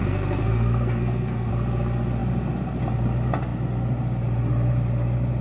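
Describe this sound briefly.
JCB 3DX backhoe loader's four-cylinder diesel engine running steadily under load while the machine drives and levels soil with its front bucket. The engine note dips briefly a few times as the load and throttle change.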